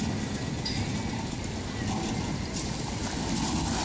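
Water sloshing around men wading through a shallow river, with a louder swish and splash near the end as cast nets are swung and thrown.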